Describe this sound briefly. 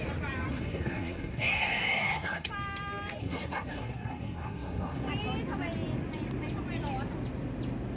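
Canal tour boat's engine running steadily at cruising speed.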